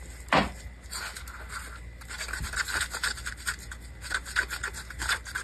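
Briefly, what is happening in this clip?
Wooden toothpick stirring glitter into UV resin in a waxed paper cup.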